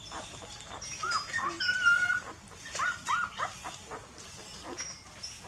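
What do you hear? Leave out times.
Young puppies squeaking and whimpering while they suckle from their mother.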